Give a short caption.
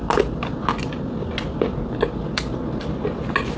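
Close-miked bites and crunchy chewing of dry, brittle white clay chunks.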